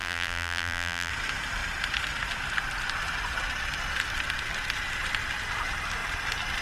Platania, Crete, listening to the distant motor boat
hydrophone: listening to the distant motor boat
Ag. Marina, Greece, 28 April, 10:30